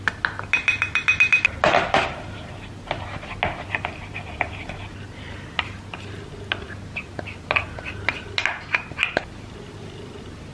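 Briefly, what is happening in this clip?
A wooden spoon clinking and scraping in small ceramic bowls while peanut butter paste is mixed and scraped out.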